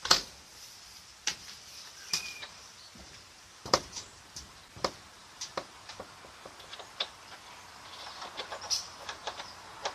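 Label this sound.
plastic fitting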